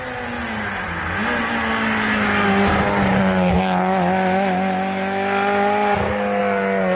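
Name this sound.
rally car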